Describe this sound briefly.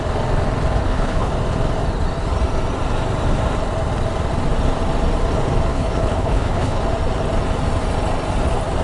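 Motorcycle riding along at a steady pace, heard from the rider's seat: the engine running evenly with a steady hum, under a constant low rush of wind noise.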